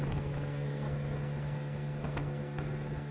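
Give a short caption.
Suzuki DT 8 hp two-stroke outboard motor running slowly.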